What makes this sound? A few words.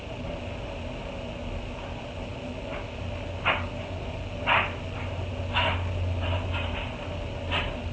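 room tone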